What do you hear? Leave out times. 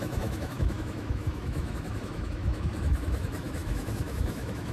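Crayon scratching back and forth on a sheet of paper as a picture is coloured in.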